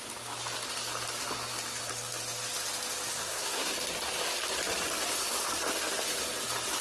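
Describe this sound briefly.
Vacuum cleaner running steadily, with a few short clatters along the way.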